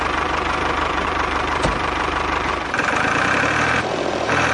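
Tractor engine idling steadily with an even pulsing beat, just after starting. A single sharp click comes just under two seconds in, and the engine note changes about three seconds in and again near the end as the tractor moves off with its trailer.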